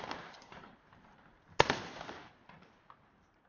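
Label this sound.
fireworks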